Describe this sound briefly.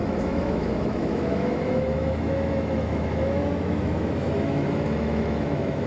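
Interior sound of a Volvo B7LA Wright Streetcar articulated bus under way: steady engine and road rumble, with the engine note sliding up and down as the bus accelerates and slows.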